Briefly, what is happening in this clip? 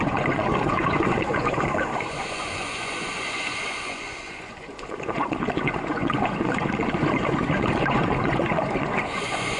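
Scuba diver breathing through a regulator, recorded underwater.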